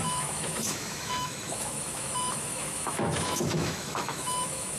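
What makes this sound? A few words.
patient monitor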